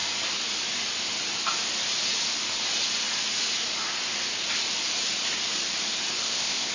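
Steady high hiss of turkey meat sizzling in a frying pan, with one light click near two seconds in.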